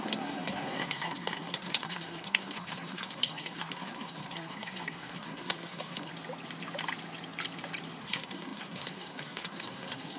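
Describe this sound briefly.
Water from an aquaponics pump's fountain jet falling back onto the tub's surface: many small, irregular drips and splashes over a steady trickle, with a steady low hum underneath.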